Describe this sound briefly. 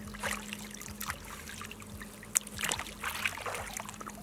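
Lake water lapping and splashing around water lilies over a low steady hum.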